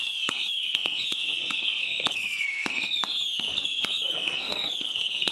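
Xplode 'Smile From Hell' firework cake (CNY305) firing shot after shot, about two or three a second. Each shot sends up a whistling tail whose pitch falls, and the whistles overlap amid sharp pops.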